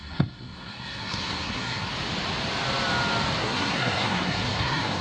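A firework boom about half a second in, followed by a rushing noise that swells over the next few seconds, with a few faint whistles near the middle.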